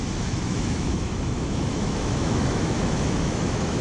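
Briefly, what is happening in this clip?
Surf breaking and washing up a sand beach, with strong wind buffeting the microphone; the rush rises and falls slowly with the sets of waves.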